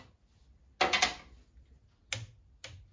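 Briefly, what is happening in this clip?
Irregular metallic clicks and knocks of hand tools as the bolts holding a rear tool post mount to a Myford Super 7 lathe's cross slide are nipped up and torqued, with a few sharper clicks standing out among fainter ticks.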